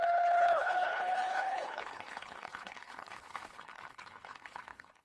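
Outdoor crowd cheering with whoops and applauding; the cheering stops about one and a half seconds in and the clapping thins out and fades away over the next few seconds.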